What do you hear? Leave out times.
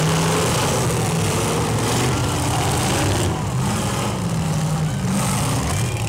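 Demolition derby cars' engines revving hard as the cars ram and push one another, loud, with the pitch rising and falling again and again.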